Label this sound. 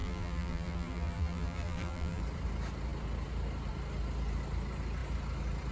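car engine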